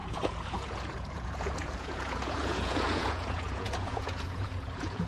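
Water washing and splashing against shoreline rocks, a steady rush with a few small clicks and knocks.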